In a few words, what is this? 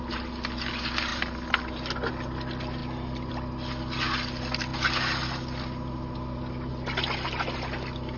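water splashing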